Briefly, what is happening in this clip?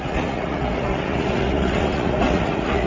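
Vintage Milan Class 1500 tram running past on street track, getting louder as it draws close, with a few clicks and knocks from its wheels on the rails.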